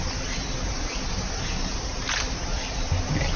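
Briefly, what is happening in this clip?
A steady, high-pitched chorus of singing insects, with a low rumble underneath and scattered clicks.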